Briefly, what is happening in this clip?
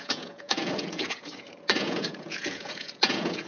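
Salted duck eggs being cracked by hand against a stainless steel bowl, one after another.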